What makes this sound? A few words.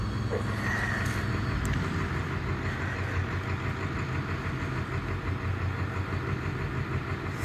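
engine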